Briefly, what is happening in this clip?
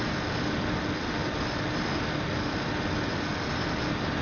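Electric motor and propeller of a Raptor FPV model plane heard from the onboard camera: a steady droning whine over rushing wind noise, holding nearly constant throttle.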